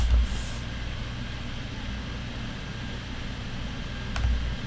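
Room tone: a steady low hum with faint hiss, with a couple of faint clicks and soft low thuds near the start and about four and a half seconds in.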